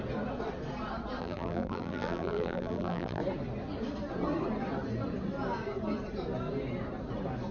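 Restaurant dining-room chatter: many voices talking over one another, with a few faint clinks of tableware.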